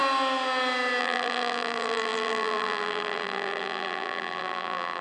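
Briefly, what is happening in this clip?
E57 electric motor siren sounding the German fire-alarm signal. Its pitch falls as it winds down.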